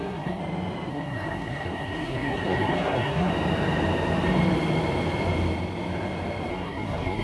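Hitachi-built Miami Metrorail train pulling into an elevated station and running past the platform, a steady rumble of wheels on rail with thin high whining tones over it.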